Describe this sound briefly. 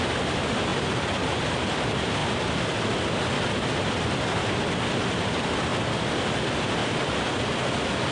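Waterfall cascading over rock: a steady, unbroken rush of falling water.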